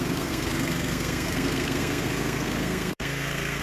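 Scotts riding lawn tractor's small gasoline engine running steadily after a tune-up, no longer misfiring: running a lot better now. There is a momentary dropout about three seconds in, and the engine note shifts lower a moment later.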